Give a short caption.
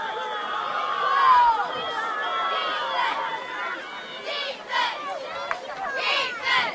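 Football stadium crowd, many voices calling and shouting over one another between plays.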